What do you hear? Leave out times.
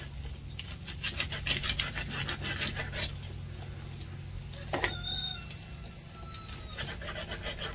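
Kitchen knife slicing through a ripe jackfruit.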